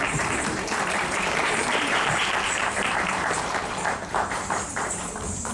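Applause: many people clapping in a dense patter that thins to scattered single claps about four seconds in.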